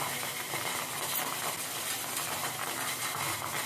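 Thick sweet pongal simmering in a pot: soft, irregular small pops and plops from bubbles bursting in the rice and jaggery mixture, over a faint low hum.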